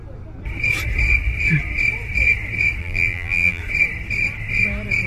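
Cricket chirping in a steady, even rhythm of about two to three high chirps a second, starting about half a second in.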